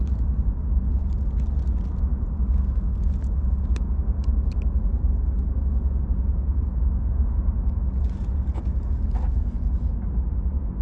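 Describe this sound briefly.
A steady low rumble, with faint scattered clicks and brief rustles over it.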